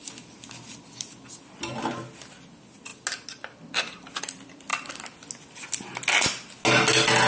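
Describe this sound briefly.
Paper and protective wrapping rustling, crinkling and tearing in the hands as a small device is unpacked and unwrapped. The noise comes in short, irregular bursts.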